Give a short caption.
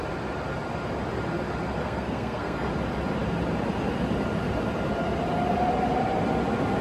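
521-series electric multiple unit pulling out of the platform, its cars rumbling past.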